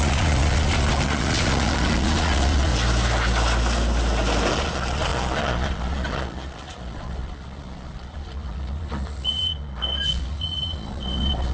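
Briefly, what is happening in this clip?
Volvo A30D articulated dump truck's six-cylinder diesel engine running as the truck drives and manoeuvres.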